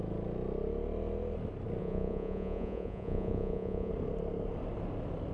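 KTM Duke 390's single-cylinder engine running under way. Its note climbs, dips briefly about one and a half seconds in, then holds fairly steady.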